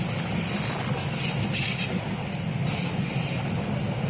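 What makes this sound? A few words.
train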